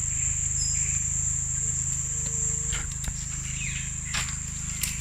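Insects droning steadily in one continuous high-pitched tone, over a low steady hum. A few light clicks and knocks come in the second half, from movement among the sticks and branches on the bank.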